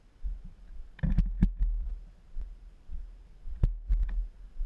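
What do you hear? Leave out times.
Footsteps on gravel heard through a helmet-mounted GoPro Hero3 in its housing.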